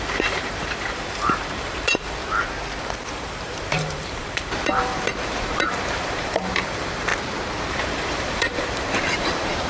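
Heavy curved chopper cutting goat meat on the bone into pieces on a wooden stump block: about nine sharp chops at irregular intervals, a few with a brief metallic ring from the blade.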